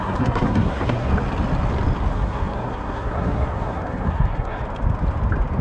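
Mountain bike rolling along a dirt trail: a steady rumble of tyres on dirt, with scattered clicks and rattles from the bike.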